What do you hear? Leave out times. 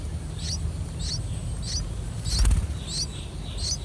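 Yellow-vented bulbul nestlings begging.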